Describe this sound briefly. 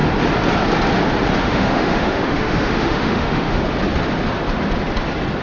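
Arena crowd noise.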